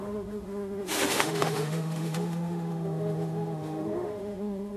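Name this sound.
wasp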